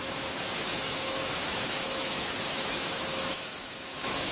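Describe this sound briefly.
CNC high-speed milling of NAK80 mould steel with a 1.5 mm ball-nose end mill at 16,000 rpm during rough cutting. A loud, steady hiss from the air nozzles blowing on the cutter sits over a faint mid-pitched tone that comes and goes as the cutter engages.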